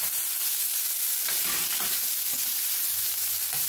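Beef strips sizzling hard as they sear in a smoking-hot, lightly oiled frying pan: high heat, frying rather than stewing. A metal spoon stirs them, scraping and clinking against the pan a few times.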